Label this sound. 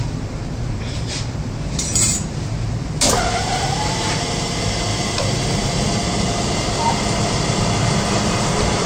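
lathe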